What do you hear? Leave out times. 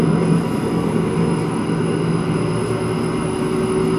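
Rousselet Robatel DRC 50 vertical-axis decanter centrifuge, belt-driven by an inverter-fed explosion-proof electric motor, spinning up on a slow drive ramp toward about 700 RPM: a steady machine hum with a whine that rises slowly in pitch.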